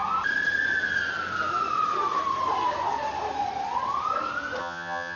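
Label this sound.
siren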